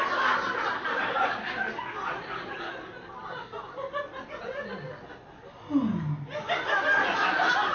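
Theatre audience laughing, thinning out midway and swelling again near the end, with a short downward-gliding vocal sound about five and a half seconds in.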